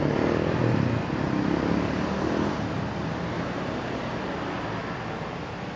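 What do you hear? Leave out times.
Road traffic noise, vehicles running past.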